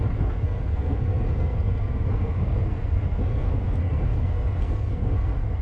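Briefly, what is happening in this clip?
Wind buffeting the microphone of a camera riding along in a bicycle race at speed: a steady, loud low rumble.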